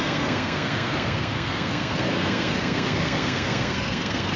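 Steady background rumble and hiss of street and market noise, with no distinct events.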